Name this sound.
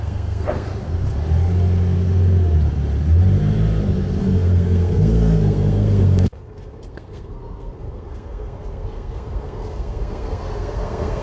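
elevated train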